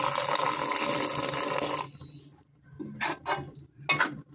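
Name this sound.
pouring water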